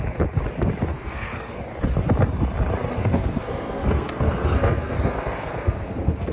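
Eurocopter EC135 rescue helicopter lifting off and hovering, its main rotor beating rapidly and loudly.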